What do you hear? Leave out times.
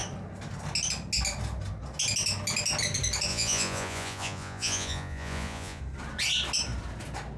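A colony of lovebirds chirping.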